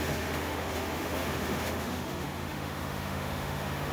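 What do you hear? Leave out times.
Portable band sawmill's engine running steadily, its note shifting a few times as the sawhead is made ready for a cut.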